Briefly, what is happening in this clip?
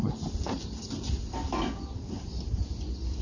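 Handling noises from fitting a serpentine belt by hand around the engine pulleys: faint scuffs and light knocks.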